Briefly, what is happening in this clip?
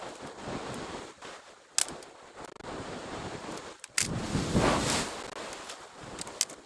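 Sea surf washing against a rocky shore.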